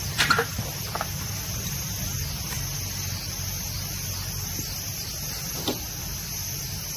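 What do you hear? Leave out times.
Low steady hum with a few light clicks.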